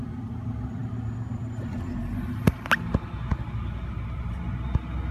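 Steady low mechanical hum, with a few sharp clicks and a short metallic clink about two and a half seconds in.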